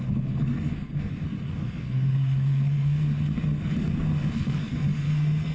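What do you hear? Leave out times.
Off-road Tacoma pickup's engine pulling hard at speed over desert dirt.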